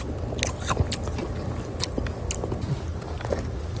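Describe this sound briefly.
Crunching and chewing of icy, juice-soaked snow from a snow cone, heard as scattered short crunches over a low steady rumble.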